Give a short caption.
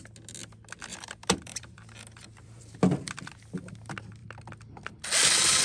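Plastic housing of a Bissell CrossWave cordless floor cleaner being handled and pried apart: scattered clicks, knocks and plastic snaps.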